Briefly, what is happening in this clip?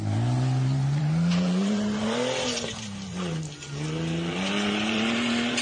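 Toyota Land Cruiser engine revving hard under load as it climbs a dirt hill. Its pitch rises, dips briefly.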